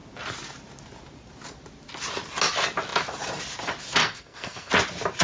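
Pages of a hardcover picture book being turned and handled: a run of sharp, crackly paper rustles and flaps, starting about two seconds in.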